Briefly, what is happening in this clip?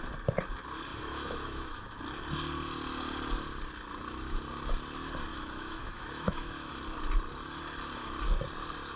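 Yamaha Serow 225's single-cylinder four-stroke engine pulling up a rough, rutted track, its note repeatedly rising and falling with the throttle. Knocks and rattles come through it as the bike bumps over the ground.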